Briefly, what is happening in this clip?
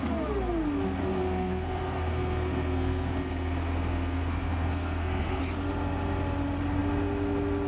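John Deere 320 skid steer loader's diesel engine running steadily under load while the plow blade pushes snow.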